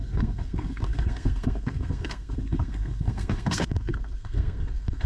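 Wind rumbling on the microphone, with irregular knocks and slaps of water against a small boat's hull.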